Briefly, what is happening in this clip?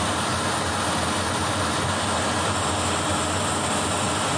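Steady, even background hiss (room tone) with no distinct events.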